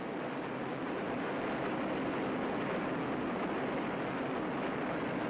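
Propeller aircraft engines droning steadily in flight: an even, dense noise with a low hum underneath, swelling over the first second and then holding level.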